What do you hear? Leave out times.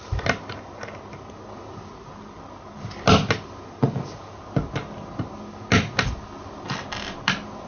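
Plastic K'nex connectors and rods clicking and snapping together, with parts knocking on a wooden tabletop: irregular sharp clicks, a handful of louder snaps among many softer ticks.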